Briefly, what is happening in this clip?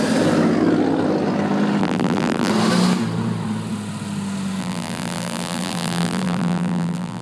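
A procession of classic sports cars driving past one after another. Each engine note swells as the car approaches and fades as it goes by.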